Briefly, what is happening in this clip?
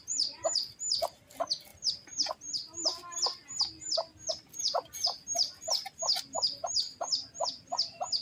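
Fish being scaled against a bonti, the curved floor-mounted blade.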